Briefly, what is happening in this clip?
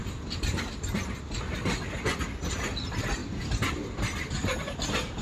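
Indian Railways container freight train rolling past close by: a steady rumble from the wagon wheels, with frequent irregular clacks as the wheels run over the rails.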